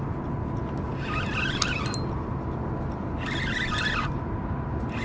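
A fishing reel cranked in short bursts of just under a second, about every two seconds, as a lure is worked back, over a steady low rumble.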